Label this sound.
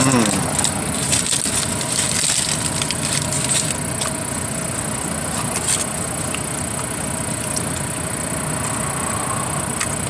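car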